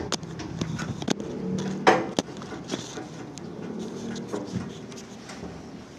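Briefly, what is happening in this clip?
Irregular light clicks and knocks.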